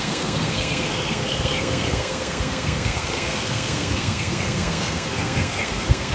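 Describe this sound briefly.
Small birds chirping in short runs of quick chirps over a low, unsteady rumble.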